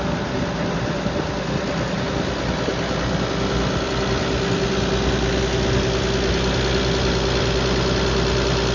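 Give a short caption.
Nissan Civilian bus's TD42 4.2-litre straight-six diesel idling steadily.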